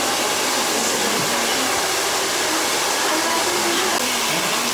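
Hair dryer blowing steadily, a constant rushing hiss, with faint voices under it.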